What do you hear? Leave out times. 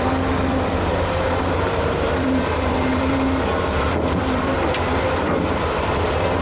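Volvo EC480D L crawler excavator's diesel engine running steadily under working load as it digs and swings a bucket of soil.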